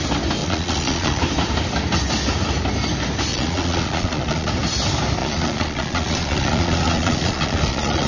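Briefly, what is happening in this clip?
Freight train of loaded rock hopper cars rolling past at close range: a steady rumble of steel wheels on rail, with irregular clicks and clacks as the wheels cross rail joints.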